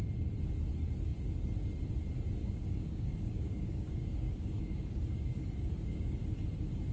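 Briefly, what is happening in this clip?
Airliner cabin noise during the landing roll-out: a steady deep rumble of the jet engines and the wheels on the runway, easing slightly as the aircraft slows, with a faint steady high whine.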